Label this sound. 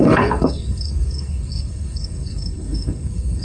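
cricket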